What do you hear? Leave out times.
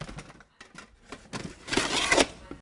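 Metal film canisters clicking, clinking and scraping against each other as a hand flips through them in a case.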